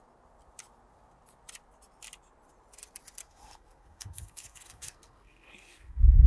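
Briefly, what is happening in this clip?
Utility knife cutting through fiberglass reinforcing mesh: a scattered series of faint, crisp ticks as the strands part.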